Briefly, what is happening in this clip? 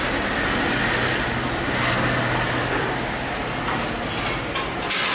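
TIG welding arc with argon shielding gas burning steadily on a pipe joint: a continuous hiss over a low steady electrical hum.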